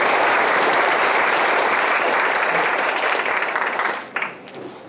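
Audience applauding, a roomful of people clapping that dies away about four seconds in, with one last stray clap.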